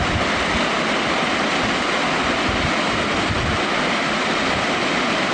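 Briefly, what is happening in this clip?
Mountain waterfall pouring over rock: a steady, even rush of falling water, with a few brief low buffets of wind on the microphone.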